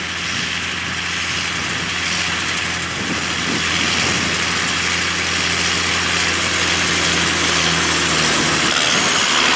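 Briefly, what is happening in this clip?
John Deere 6830/6930 tractor's six-cylinder diesel running steadily while it drives with a mounted twin-disc fertiliser spreader working.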